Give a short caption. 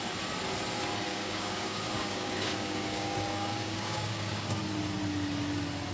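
John Deere 6145 tractor engine running steadily under load, heard from inside the cab, pulling a 27-row Semeato planter.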